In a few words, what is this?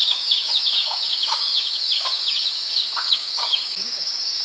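birds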